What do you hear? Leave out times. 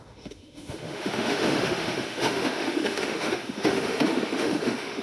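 Boots crunching over snow on a frozen reservoir while a sled pulled on a rope scrapes along the snowy ice behind.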